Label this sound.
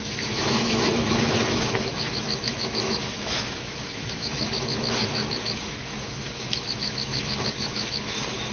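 cricket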